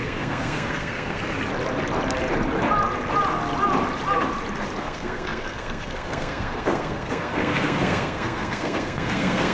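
Steady wash of flowing water from the polar bear enclosure's pool.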